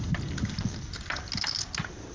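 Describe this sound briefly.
Poker chips clicking and clattering as players handle their stacks at the table: many short, sharp clicks at irregular intervals, with faint murmured table talk underneath.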